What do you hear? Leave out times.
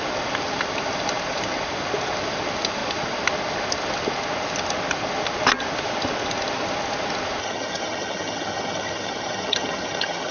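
Underwater reef ambience heard through the camera underwater.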